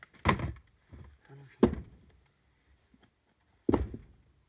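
Three heavy thuds of rocks being set down in the cargo area of an SUV, the last near the end. The rocks are being loaded as ballast to weigh down the rear for traction.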